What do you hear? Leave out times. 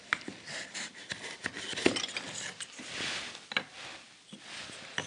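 Small wooden lattice bars being handled and fitted, giving sparse light clicks and knocks of wood on wood with soft rubbing between them.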